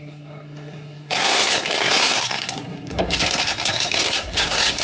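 A plastic bag of salad greens crinkling and crackling as it is pulled off a fridge shelf and handled. It starts suddenly about a second in, with a few low knocks later on.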